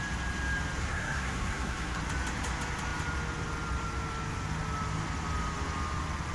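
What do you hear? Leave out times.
Commercial front-loading washing machine in its spin.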